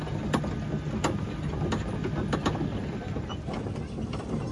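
A kiddy train ride's engine running steadily, with irregular sharp clacks and knocks over it, more frequent in the first few seconds.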